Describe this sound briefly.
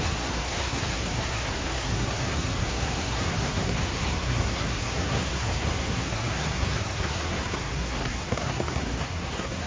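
Heavy rain falling steadily on tropical foliage, brick paving and the surface of a pond: a dense, even hiss of drops that does not let up.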